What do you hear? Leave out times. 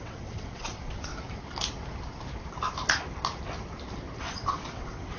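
Puppies chewing raw chicken on the bone.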